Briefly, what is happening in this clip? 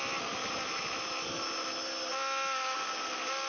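Bench belt sander running while an end-grain checkerboard hardwood block is pressed onto the moving belt. The motor and belt make a steady noise, with a whine that comes and goes several times as the block bears on the abrasive.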